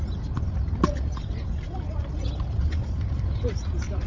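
Tennis ball struck by rackets and bouncing on a hard court: a few sharp knocks, the loudest about a second in, over a steady low rumble.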